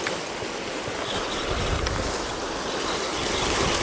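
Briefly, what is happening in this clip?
Sea surf washing over the rocks, a steady rushing noise, with a few faint clicks.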